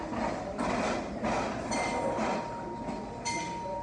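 A fork clinking and scraping on a plate in short strokes, with restaurant background noise.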